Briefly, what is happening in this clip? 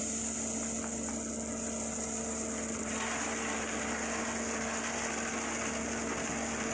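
Engine of a self-loading concrete mixer running steadily under load while the machine scoops and lifts a bucket of aggregate.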